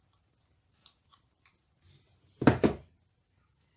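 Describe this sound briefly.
Small plastic clicks and ticks as the orange plastic trigger parts of a hot glue gun are handled and worked with pliers.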